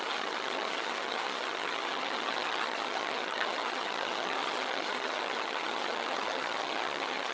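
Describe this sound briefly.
Shallow river running over rocks and stones: a steady rush of flowing water.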